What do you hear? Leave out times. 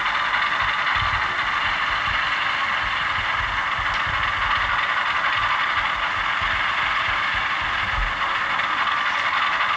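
Model locomotive sound decoder playing a turbocharged ALCO 251 diesel prime mover at idle with the throttle closed, a steady rattling engine sound through a small onboard speaker.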